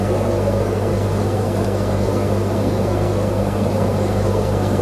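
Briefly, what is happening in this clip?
Aquarium filter running: a steady low hum under continuous bubbling, churning water.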